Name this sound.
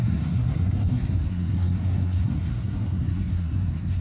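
ambient noise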